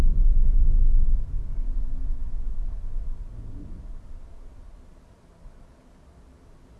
Poznan, Mateckiego street, kitchen - vent shaft
whispering wind recorded in the vent shaft in the kitchen